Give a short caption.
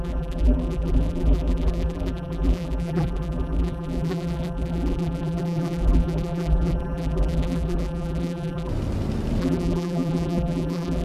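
Steady low rumble of a car's engine and tyres on a wet road, heard from inside the moving car, with rain on the roof and windshield and a few faint drop ticks.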